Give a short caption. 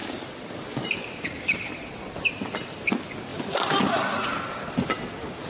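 Badminton rally: sharp racket strikes on the shuttlecock and short high squeaks of players' shoes on the court mat, over a steady background hum from the crowded hall.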